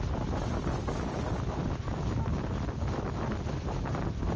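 Wind buffeting the microphone on a fast-moving motorboat, over the rush of water and wake spray along the hull.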